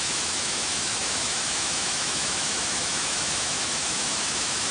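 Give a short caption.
A large waterfall pouring into a rocky river pool, a steady, even rush of falling water.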